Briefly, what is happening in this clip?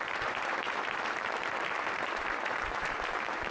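Audience applauding, a steady dense patter of clapping.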